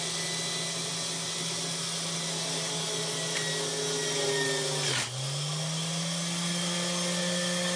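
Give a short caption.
A few light knocks and clicks.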